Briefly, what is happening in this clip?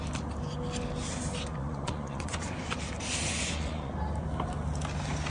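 A leather wallet being handled and opened by hand: scattered soft rustles and small scuffs.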